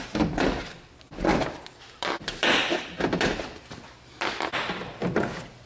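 Plastic push-pin body clips being pried out of a truck's plastic top engine shroud with a small flat tool. A run of sharp plastic clicks and snaps comes about one or two a second.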